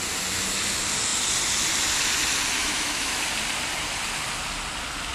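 Road traffic noise on a wet street: a steady hiss of tyres on wet tarmac that swells through the middle and drops away shortly before the end.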